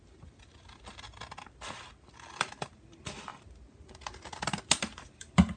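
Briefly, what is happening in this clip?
Scissors cutting through a paper bag along its top edge: a run of short snips and paper rustles.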